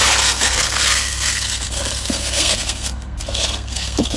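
White tissue paper wrapping crinkling and rustling as it is crumpled in the hands, dying away after about three seconds, followed by a few light clicks near the end.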